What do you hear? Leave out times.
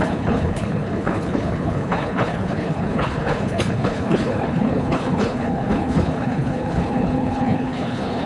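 Toyohashi Railway 780-series tram running on street track, heard from inside the car: a steady running rumble with scattered wheel and rail-joint clicks.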